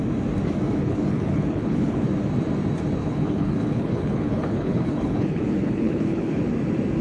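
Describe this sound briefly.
Airbus A319's CFM56 turbofan engines running at low taxi thrust, heard from inside the cabin as a steady low drone.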